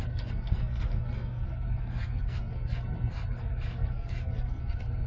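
A steady low mechanical drone, engine-like, with faint irregular clicks and ticks of a PVC adapter being threaded by hand into a cast-iron sump pump's discharge.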